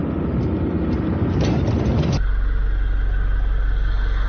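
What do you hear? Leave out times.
Off-road 4x4 driving down a rocky gravel track, its engine running under tyre noise, with many sharp clicks and rattles of stones.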